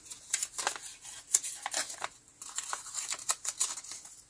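Paper rustling and crinkling as envelopes and dyed papers are handled, a run of small, quiet crackles and clicks.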